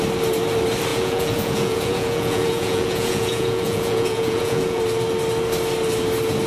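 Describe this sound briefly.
Karosa B951E city bus under way, heard from inside the cabin.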